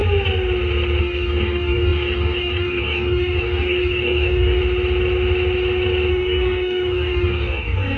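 Leach rear-loader garbage truck running, a deep diesel rumble under a steady hydraulic whine. The whine glides down in pitch about half a second in and steps down again near the end as the engine revs drop.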